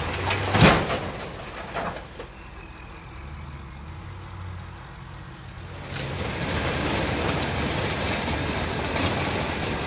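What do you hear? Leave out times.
Pickup truck engine running while it tows a battered demolition derby car, with loud clanks and bangs of loose body metal and a few short high squeals.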